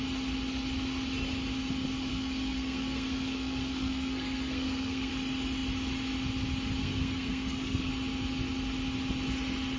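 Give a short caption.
Steady mechanical hum of a running motor, holding one constant pitch with no change in level.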